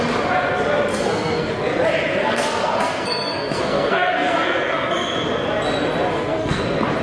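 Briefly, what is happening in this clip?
A basketball game in a gym: a basketball bouncing on the hardwood court, short high sneaker squeaks and players' voices, all echoing in the large hall.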